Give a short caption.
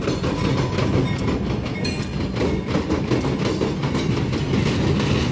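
EMD GP38-2 diesel locomotive.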